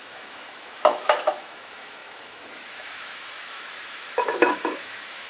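Water poured into a ceramic donabe stops just at the start, leaving a steady hiss. Two short clinks come about a second in. About four seconds in, a quick rattle of knocks with a ringing tone as the ceramic lid is set on the clay pot.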